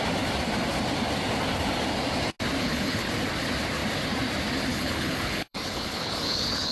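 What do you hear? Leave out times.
Steady rushing outdoor background noise.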